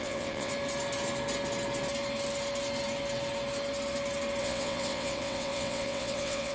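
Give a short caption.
Hankook CNC lathe turning a large steel spindle with a carbide insert under flood coolant: the machine's steady running and the hiss of the cut.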